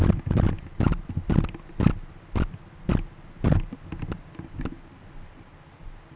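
Footsteps walking down a dirt path, about two steps a second, growing fainter and stopping about five seconds in.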